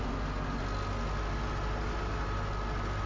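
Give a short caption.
A U650 tractor's four-cylinder diesel engine running steadily under load while pulling a disc harrow, heard from inside the cab as a continuous loud drone.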